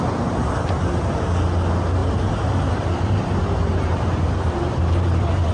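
Wind buffeting the microphone in a low, uneven rumble over a steady open-air rush, with faint distant shouts from people on the beach.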